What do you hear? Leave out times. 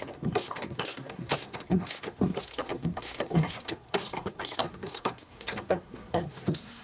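Hand ratchet wrench clicking rapidly, stroke after stroke, as it works the rear shock absorber's upper mounting bolt.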